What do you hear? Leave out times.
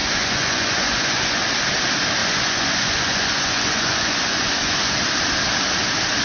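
Cusárare waterfall pouring down a rock face: a steady, even rush of falling water.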